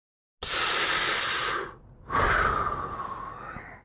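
A man's deep breath drawn in close to the microphone about half a second in, then after a short pause a long, audible sigh that trails away: an exasperated reaction to a justice saying he wants to talk about Orwell.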